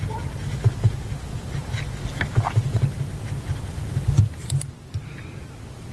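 Watercolour brush swirling and tapping in a plastic mixing palette, giving scattered small clicks and scratches, over a steady low rumble.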